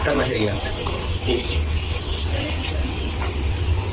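An insect chirping in a high, even pulse, about five pulses a second, stopping about halfway through. A steady low rumble runs underneath.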